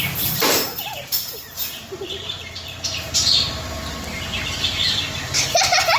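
Two dogs play-fighting on a concrete floor: claws scrabbling and bodies scuffling, with a quick run of short high squeaks near the end.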